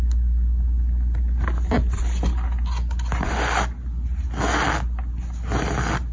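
Embroidery needle and thread worked through fabric: a few light taps, then three rasping pulls of thread about a second apart in the second half, over a steady low hum.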